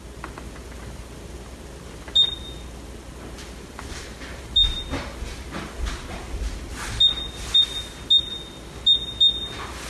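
Short high-pitched beeps from the touch-key clock control of a Fulgor Milano Sofia Professional range, one for each press of the − and + keys as the time is adjusted. Seven beeps, two well spaced, then five in quicker succession.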